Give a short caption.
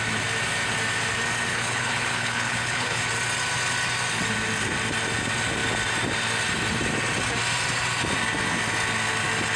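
Concrete mixer truck's engine running steadily while it discharges concrete.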